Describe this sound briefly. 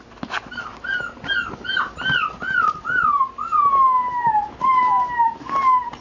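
Puppies whimpering and whining.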